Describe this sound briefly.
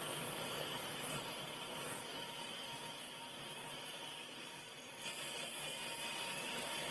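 Metal lathe turning cast-iron piston-ring stock.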